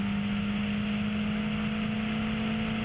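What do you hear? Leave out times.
Formula Renault race car's four-cylinder engine at racing speed.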